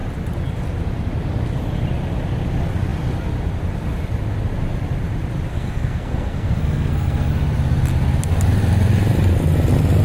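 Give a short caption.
Steady wind and road rush from a bicycle ride.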